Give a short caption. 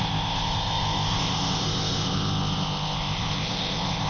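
Gas chainsaw cutting through a pine log, its engine note sagging and rising as the chain bites.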